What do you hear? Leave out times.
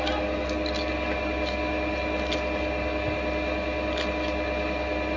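A steady mechanical hum of a running motor or engine, with several fixed tones. A few faint ticks sound over it as a knife slices through green chilli held in the hand.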